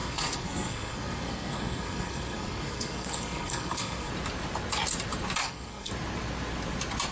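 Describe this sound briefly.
Irregular light clicks of metal needles and a latch tool on a Bond knitting machine's needle bed, as stitches are dropped down and latched back up by hand, over a steady faint hum.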